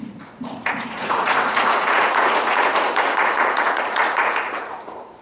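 Audience applauding: many hands clapping at once, swelling about a second in and dying away near the end.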